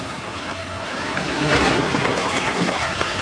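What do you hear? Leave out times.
Ocean waves breaking and washing up the shore: a rushing surf noise that swells and fades as each wave comes in.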